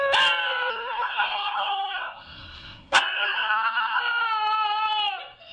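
Dog screaming in long wails, each about two seconds long with a short gap between them. Each wail holds a steady pitch and then slides down at the end. One wail ends just after the start, two more follow, and a fourth begins near the end.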